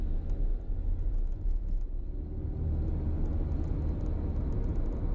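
Road and engine noise inside a moving car's cabin: a steady low rumble at cruising speed.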